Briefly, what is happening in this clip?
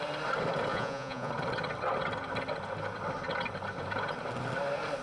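Autocross race car's engine heard from inside the cabin.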